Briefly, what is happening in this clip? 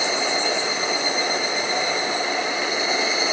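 Cicadas calling: a steady chorus of several high held tones.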